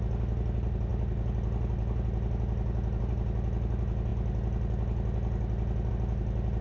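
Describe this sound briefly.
Harley-Davidson Milwaukee-Eight 117 V-twin idling steadily through freshly fitted TAB Performance 2.25-inch louvered slip-on mufflers with medium baffles.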